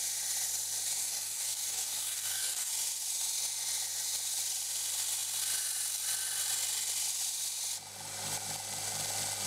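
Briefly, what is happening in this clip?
Belt grinder motor running with a steady hum while a steel knife blade cut from a reciprocating saw blade is ground on the belt.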